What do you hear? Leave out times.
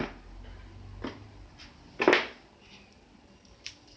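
A kitten jumping and landing on a wooden floor: a run of paw thumps and scuffs.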